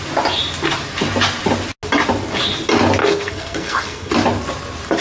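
Wooden spatula stirring and scraping onions and spice pastes around a karahi of hot oil, with a steady sizzle under irregular scraping strokes.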